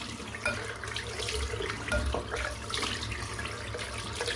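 Water running into a sink and splashing irregularly as hands scoop it up to rinse off after a wet shave.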